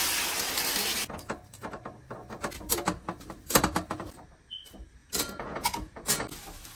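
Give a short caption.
Kitchen food-prep sounds.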